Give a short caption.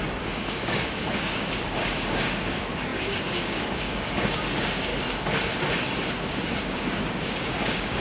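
Bogie fuel tank wagons of a long freight train rolling slowly past, their wheels clacking over rail joints in a steady, uneven run of clicks over a continuous rumble.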